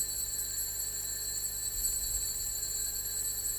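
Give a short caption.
Altar bells shaken continuously in a steady high-pitched ringing that marks the blessing with the Blessed Sacrament in the monstrance.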